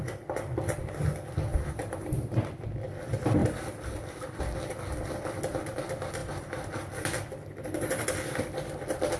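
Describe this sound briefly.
Semogue boar bristle shaving brush working soap lather over the face: faint, irregular soft brushing and patting.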